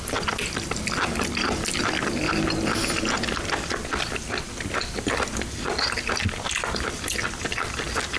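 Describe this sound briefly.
Soft, close-miked chewing and wet mouth sounds of a person eating self-heating hot pot food with chopsticks, with many small sticky clicks scattered throughout.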